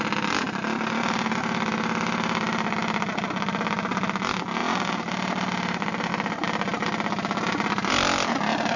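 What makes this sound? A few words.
mini bike engine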